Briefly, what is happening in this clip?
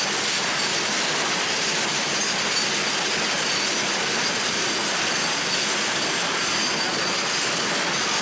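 WDG-4 diesel-electric freight locomotive and its train of wagons running past.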